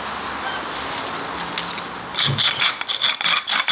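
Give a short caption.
Hand pepper mill twisted to grind peppercorns.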